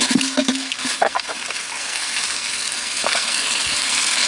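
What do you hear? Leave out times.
A ladle stirs and scrapes onion, tomato and mint masala frying in oil in a large aluminium pot, with frequent clicks of metal on metal over the sizzle.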